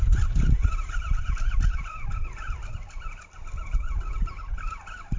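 Wind and handling on a handheld camera's microphone: a low, gusty rumble that eases off after about two seconds, over a steady, wavering higher sound.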